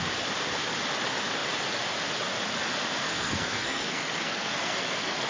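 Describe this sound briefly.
Steady, loud rush of a rocky creek's waterfall and rapids, white water pouring over rock ledges, deafening up close.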